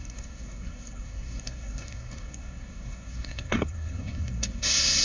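Brief hiss of an aerosol brake-cleaner can sprayed for under a second, about four and a half seconds in, between sharp knocks of tools and parts being set down on a steel workbench.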